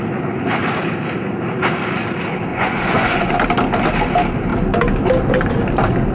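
Handling noises of a plastic cooler being carried to a car: a steady outdoor hiss, with a run of light clicks and knocks starting about three seconds in.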